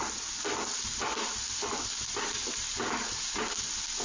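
Chopped onions sizzling in a nonstick kadai, stirred with a wooden spatula whose strokes scrape the pan regularly, nearly twice a second, over a steady frying hiss.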